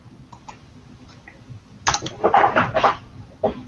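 Computer keyboard typing: a few faint single key clicks, then a quick run of keystrokes about one and a half seconds in, followed by a couple more isolated clicks.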